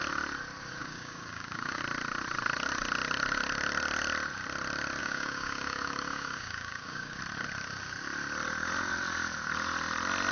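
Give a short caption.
Dirt bike engine running as it rides over a rough trail.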